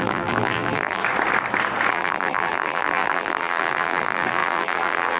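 Audience applauding, a steady spray of many hands clapping.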